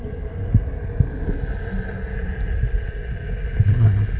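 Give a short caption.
Underwater ambience: a muffled, steady low rumble with a few faint held tones, water movement and scattered knocks.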